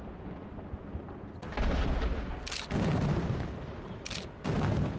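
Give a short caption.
Aerial firework shells bursting overhead: about a dozen sharp booms, some in quick pairs, each trailing off in an echoing rumble.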